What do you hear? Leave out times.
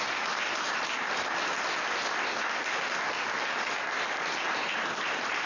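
Audience applauding: a dense round of hand-clapping from a roomful of people.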